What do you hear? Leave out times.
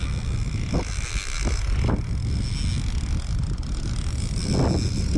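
Wind buffeting the microphone in a steady low rumble, with waves slapping and lapping against a kayak on choppy open water.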